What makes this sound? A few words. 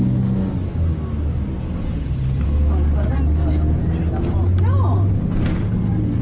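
bus engine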